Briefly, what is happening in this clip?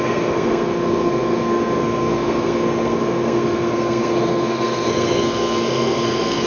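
SuperMax 19-38 combo drum/brush sander with a wire wheel head starting up.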